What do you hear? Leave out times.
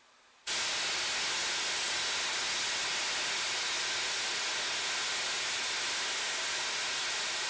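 SR Schools class 4-4-0 No. 926 'Repton' blowing off steam.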